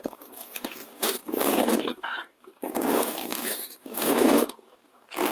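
A ladle scooping cooked vegetables from a pot and tipping them into a blender jar: about three bouts of scraping against the pot and wet sloshing and plopping into the jar.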